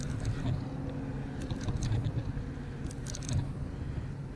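Fishing reel being cranked to bring up a hooked grouper, giving scattered clusters of short clicks, over a steady low motor-like hum.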